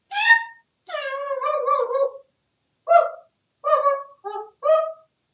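African grey parrot vocalizing: a run of about seven short pitched calls, with a longer wavering call about a second in.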